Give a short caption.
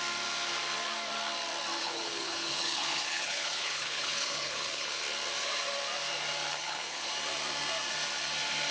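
Radio-controlled scale helicopters flying: a steady, many-toned mechanical whine from the model's drive and spinning rotor blades.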